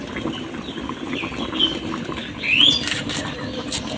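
Small birds chirping a few times in short rising chirps, the loudest about three seconds in, over faint clicks and taps of onions being peeled and cut against a blade.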